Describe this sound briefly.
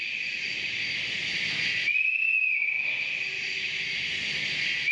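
Hearing-aid feedback whistles, amplified through a microphone and processed by computer: high whistling tones.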